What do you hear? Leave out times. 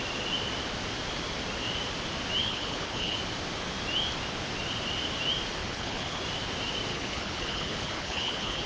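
Distant night chorus of frogs.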